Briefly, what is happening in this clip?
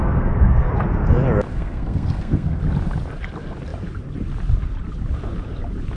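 Wind rumbling and buffeting a head-mounted action camera's microphone in gusts, with scattered knocks from handling in a kayak.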